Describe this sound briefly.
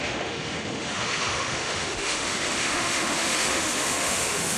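GE90 turbofan engines of a Boeing 777-200ER on final approach and landing.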